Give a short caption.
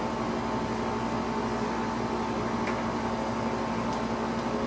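A steady electric hum with a few fixed tones, like a running fan or other appliance. A few faint light clicks of hand tools come through while a valve's lash is being set.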